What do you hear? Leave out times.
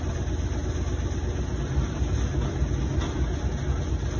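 Whirlpool WTW5010LW top-loading washing machine running, a steady low rumble that does not let up. The owner finds the noise excessive, but Whirlpool's technician says it is normal for this machine.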